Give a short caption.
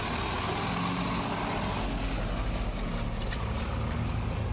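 Swaraj diesel tractor engine running steadily while hauling a trolley loaded with mud.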